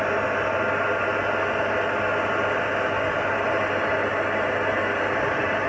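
Handheld craft heat tool running steadily, blowing hot air to dry water-based shimmer paint on vellum.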